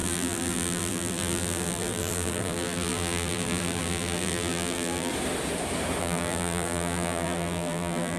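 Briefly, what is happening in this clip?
Multicrop thresher running steadily while threshing mustard: a continuous mechanical drone with a steady high hiss above it.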